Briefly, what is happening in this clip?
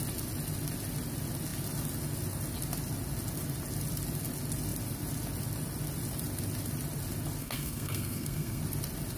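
Skewered minced camel kebabs sizzling steadily on an electric tabletop grill, with a few sharp clicks.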